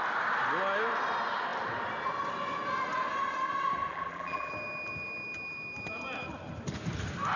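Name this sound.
voices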